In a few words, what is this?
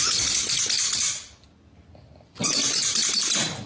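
dog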